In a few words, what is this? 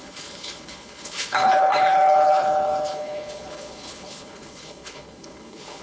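doorbell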